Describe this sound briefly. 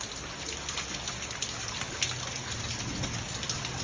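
Steady rain falling on a garden pond and its rocks: an even hiss with many small drop ticks.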